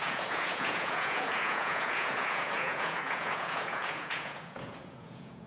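Audience applauding, with the clapping dying away about four and a half seconds in.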